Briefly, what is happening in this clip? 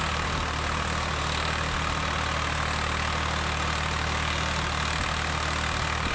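Swaraj 855 FE tractor's three-cylinder diesel engine running steadily while the tractor works a field round, with a constant low hum and no change in speed.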